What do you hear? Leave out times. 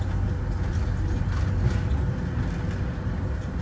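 Rubber-tyred Crystal Mover light-rail train in motion, heard riding along.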